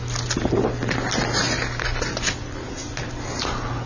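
Bible pages rustling and being turned, with scattered small clicks and handling noises over a steady low hum.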